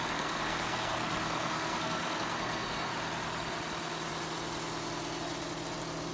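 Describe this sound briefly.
Oshkosh M1070 HET truck's diesel engine idling steadily with an even hum.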